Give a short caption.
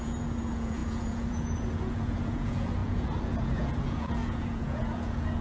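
City street traffic noise with vehicles running, and a single steady low hum underneath throughout.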